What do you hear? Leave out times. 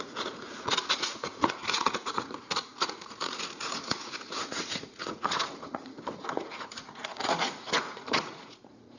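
A sheet of 150-grit sandpaper being creased, folded and torn in half by hand: a run of irregular dry crackles and rasps.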